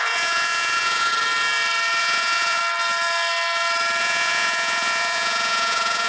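A WAP-1 electric locomotive's air horn sounding one long, unbroken blast. Its several tones sound together as a chord.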